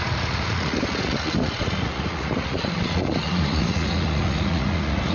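The 1988 Ford F-800's 7.8-litre diesel engine idling steadily, a low even hum, with a few brief bumps over it between about a half and three seconds in.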